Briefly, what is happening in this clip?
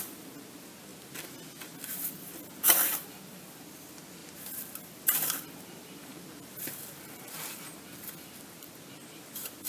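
Sand and gravel being scooped and packed by hand while a screed bar is set in the paver base: scattered short gritty scrapes.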